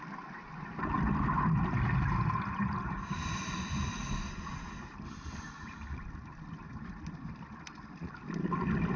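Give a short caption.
Scuba diver breathing through a demand regulator underwater.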